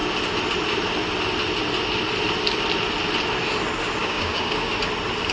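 Steady mechanical background hum and hiss that holds an even level throughout, with no distinct events.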